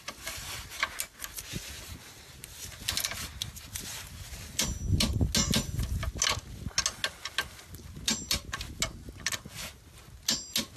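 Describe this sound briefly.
Ratchet wrench and socket clicking and clinking on the nuts that hold a suspension lower arm's ball joint to the hub carrier, in irregular metallic clicks.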